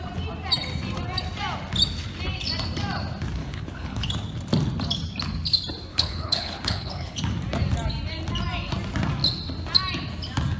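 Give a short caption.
Basketball game play: the ball bouncing on a hardwood gym floor in frequent sharp knocks, mixed with voices calling out in the gym.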